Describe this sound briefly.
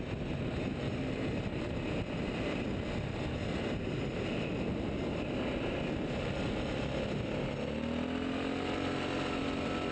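Off-road vehicle engine running under way, with heavy wind rush over the microphone.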